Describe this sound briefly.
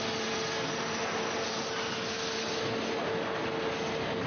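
Grey Series 2000 flitching and resaw system running as timber is sawn and fed along its powered roller conveyors. It makes a loud, continuous mechanical din with a steady hum underneath.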